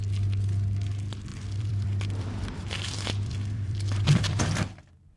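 Steady low hum of a camcorder's own sound track with scattered clicks and crackles from a flatland BMX bike being ridden on tarmac, a louder clatter about four seconds in.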